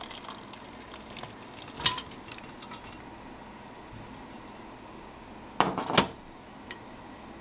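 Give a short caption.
Hot tea poured from a pot through cheesecloth and a metal strainer into a glass bowl.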